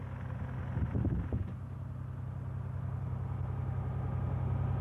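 Light aircraft's piston engine running steadily, heard from inside the cabin, growing gradually louder over the second half. A few short knocks in the first second and a half.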